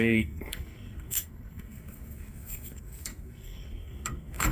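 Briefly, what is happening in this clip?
Metal and plastic hard-drive caddies being pulled out of and pushed back into a server tower's drive bays: scattered clicks, clacks and rattles.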